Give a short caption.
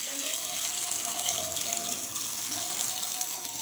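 Garden hose spraying water in a steady hiss, the stream splashing onto the steel bucket and boom of a JCB backhoe.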